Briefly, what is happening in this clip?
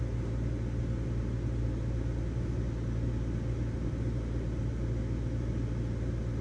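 Steady low rumble with a faint constant hum, unchanging throughout.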